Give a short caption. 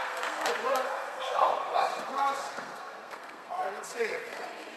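A basketball being dribbled and bouncing on an indoor gym court during a game, with shouting players and spectators echoing around the hall.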